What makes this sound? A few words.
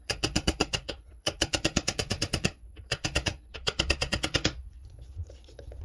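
ratchet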